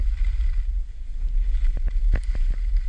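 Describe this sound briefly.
Wind rumbling steadily on the camera microphone while a snowboard slides down a snowy run, its base and edges scraping the snow with frequent sharp clicks and rattles of board chatter.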